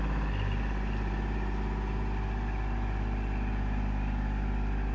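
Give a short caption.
Kubota L2501 compact tractor's three-cylinder diesel engine running steadily while the front loader works loam.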